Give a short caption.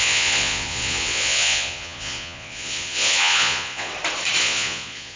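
Electrical wires being pulled through a ceiling conduit pipe.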